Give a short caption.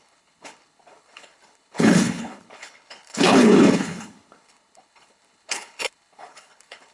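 HPI Baja 5B's 23cc two-stroke engine, fitted with its original muffler, being pull-started: a few short separate pulls of the recoil starter.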